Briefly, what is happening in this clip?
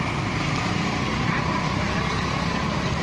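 Samosas deep-frying in a large karahi of hot oil, a steady bubbling sizzle mixed with street traffic noise.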